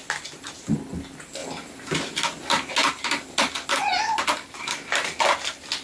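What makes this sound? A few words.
cat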